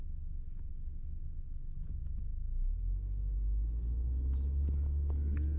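Car driving, its low road and engine rumble heard from inside the cabin, growing louder about two and a half seconds in.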